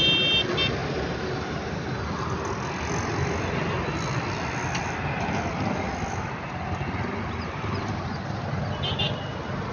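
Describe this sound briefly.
Steady road traffic passing, with trucks, autorickshaws and motor scooters.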